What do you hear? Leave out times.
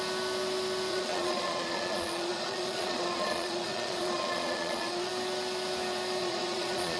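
Shop vac running continuously, its hose sucking at the fabric of a long dress.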